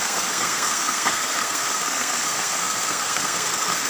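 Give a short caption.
Steady rain falling during a typhoon.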